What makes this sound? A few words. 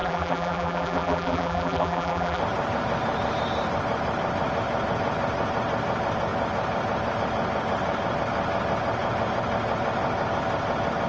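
construction machinery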